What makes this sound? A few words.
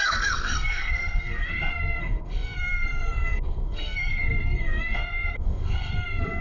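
cat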